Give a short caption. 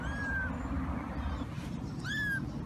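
A three-week-old kitten mewing over and over.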